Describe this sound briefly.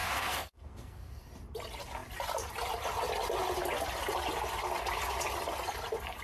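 Water poured from a plastic bucket into a plastic tub, splashing as the tub fills.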